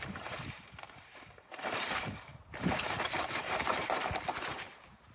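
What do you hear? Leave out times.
Granular calcium cyanamide fertilizer (Perlka) poured from a bag into the plastic hopper of a tractor-mounted Niplo broadcast spreader: a hissing rattle of granules in about five pours, with the bag rustling.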